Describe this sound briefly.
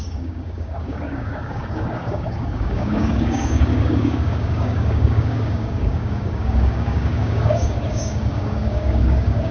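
Inside an Ikarus 435 articulated diesel bus under way.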